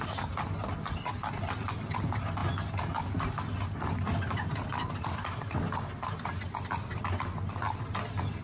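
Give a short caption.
A carriage horse's hooves clip-clopping steadily as it pulls the carriage, over a steady low rumble of the carriage rolling along.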